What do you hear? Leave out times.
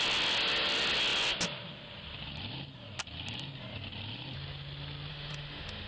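A competition pulling vehicle's engine revving.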